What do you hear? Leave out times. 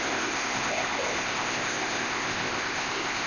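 Steady rush of water from a waterfall spilling in a thin sheet down a sloping rock face and running over rocks.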